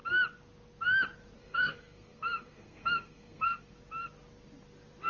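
An animal giving a series of short, high calls, each rising and falling in pitch, about nine in all, with a pause before the last one. A faint steady hum runs underneath.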